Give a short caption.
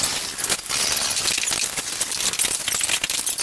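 Hand work breaking down truck tires: tire irons and tools clinking and knocking irregularly against the tires and aluminum rims.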